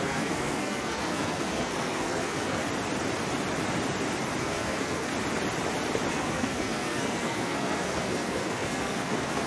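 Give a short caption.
Steady rushing-water noise, even and unbroken, with no rise and fall of separate breaking waves.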